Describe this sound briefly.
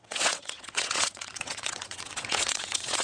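Thin plastic of a vacuum compression bag crinkling and rustling in quick irregular bursts as it is handled and pulled open around a flattened foam cushion.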